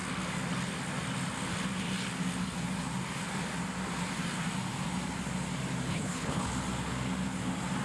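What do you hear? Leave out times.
Lockheed C-130HS Hercules' four Allison T56 turboprop engines running as the aircraft moves along the runway.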